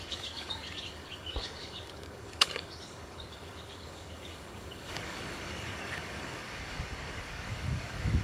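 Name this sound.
bird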